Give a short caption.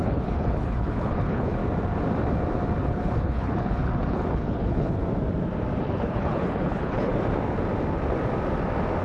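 Motorcycle riding at highway speed, around 100 to 110 km/h: a steady rush of wind over the camera microphone mixed with engine and tyre drone.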